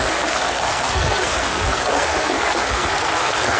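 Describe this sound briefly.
Water of the Spree river rushing steadily, an even hiss of flowing water, with a few brief low thumps.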